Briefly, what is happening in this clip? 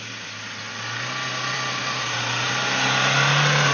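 Mahindra Scorpio's mHawk diesel engine under load, climbing closer and louder.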